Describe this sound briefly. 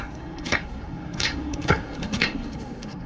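Kitchen knife chopping vegetables (onion and chives) on a wooden cutting board: a quick rattle of clicks, two louder knocks.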